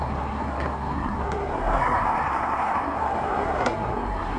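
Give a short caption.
A few sharp clicks.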